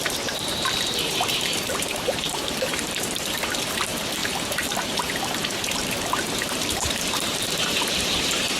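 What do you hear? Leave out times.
Solar fountain running, its falling water splashing and trickling steadily, faint.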